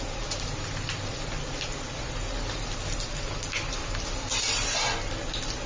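Fish pieces shallow-frying in hot oil: a steady sizzle with a few sharp crackles, and a louder burst of sizzling about four and a half seconds in.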